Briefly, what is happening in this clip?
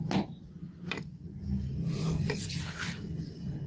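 Metal clinks and taps from a rusty billhook being taken apart by hand.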